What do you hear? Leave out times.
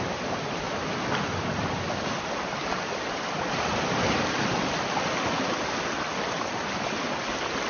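Steady rushing noise like ocean surf, slowly swelling and easing in level.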